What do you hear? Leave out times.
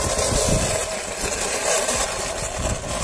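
Plastic toy ambulance pushed by hand along a rough concrete wall, its wheels rolling and rattling with a continuous rumble.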